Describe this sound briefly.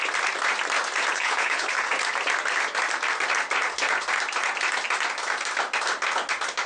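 A small group applauding.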